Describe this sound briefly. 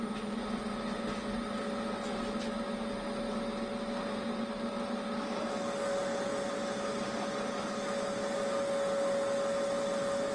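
Bridgeport milling machine running with its fluted cutter feeding into a casting to open out a bore before reaming.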